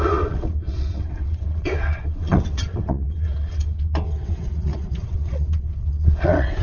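Sharp metallic clicks and clinks of hand tools on a rusted rear brake caliper as it is worked at by hand, with a couple of brief vocal sounds of effort, over a steady low rumble.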